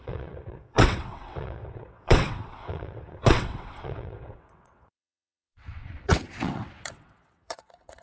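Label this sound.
rifle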